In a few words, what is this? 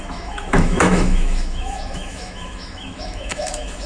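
knocks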